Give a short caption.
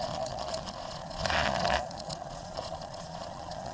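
Motorcycle engines running at low speed as a pack of motorcycles rides slowly, heard from on board one of the bikes. A few short knocks stand out.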